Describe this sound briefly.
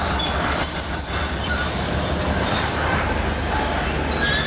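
Shantui SD22 crawler bulldozer working: its steel tracks squeal and clank over a diesel engine running under load as the blade pushes into a pile of soil and rock.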